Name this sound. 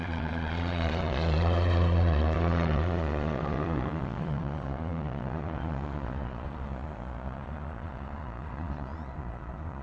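diesel locomotive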